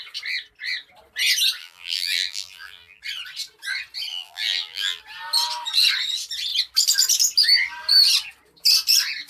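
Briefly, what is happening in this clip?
Cockatiels calling during mating: a dense string of short, high chirps and squawks, some with brief bending notes.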